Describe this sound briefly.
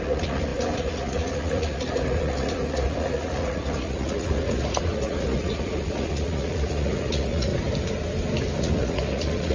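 Steady rain falling onto wet paving, with many single drops ticking and splashing.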